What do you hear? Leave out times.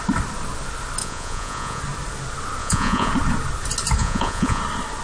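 Computer keyboard keys and mouse buttons clicking irregularly, in small clusters of a few clicks, over a low steady background hum.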